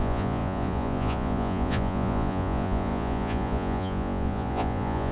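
Rear-seat fold-out tables of a Mercedes-Maybach S600 being unfolded, their hinges and latches giving a handful of sharp clicks, the sharpest about four and a half seconds in, over the steady road noise inside the moving car's cabin.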